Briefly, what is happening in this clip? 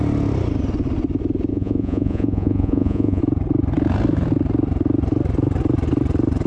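Turbocharged 2021 Yamaha YZ450F's single-cylinder four-stroke engine running loud from the rider's seat while being ridden, its revs rising and falling several times.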